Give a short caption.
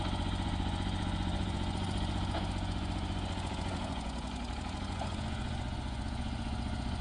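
Massey Ferguson 135 tractor engine running steadily as the tractor is driven with its front loader.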